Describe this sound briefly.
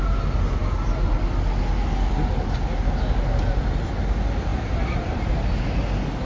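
Steady low street-traffic rumble.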